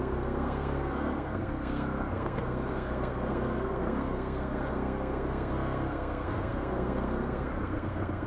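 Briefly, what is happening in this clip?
Suzuki DR650's single-cylinder four-stroke engine running as the bike is ridden on a rocky trail, its pitch rising and falling with the throttle.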